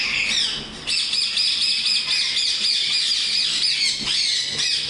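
A room full of caged parrots and parakeets chattering together: a constant din of many overlapping high chirps and squawks, which grows denser a little under a second in.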